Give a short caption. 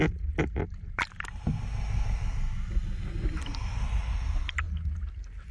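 Scallop dredge towed underwater, heard from a camera housing mounted on it.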